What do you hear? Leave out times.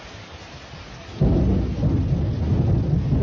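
Steady rainfall.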